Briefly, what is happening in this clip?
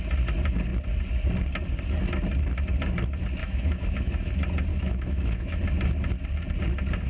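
Sand rail buggy engine running under way over a rough sand trail, its revs rising and falling. The chassis rattles and knocks over the bumps.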